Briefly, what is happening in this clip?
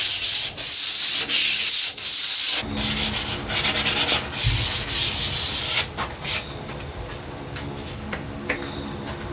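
Sandpaper rubbed by hand over a large wooden tabletop.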